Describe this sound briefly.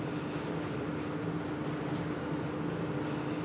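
Cottonseed oil expeller presses running: steady, loud machine noise with a constant low hum and scattered faint clicks.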